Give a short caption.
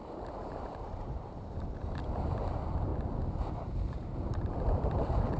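Skis sliding and scraping over packed snow, the hiss swelling and fading with each turn, over wind rumbling on the microphone.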